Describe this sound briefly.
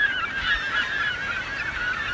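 A large flock of seabirds calling over the shore.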